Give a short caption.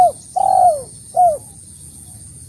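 Spotted dove cooing: repeated phrases of about three coos, each falling in pitch.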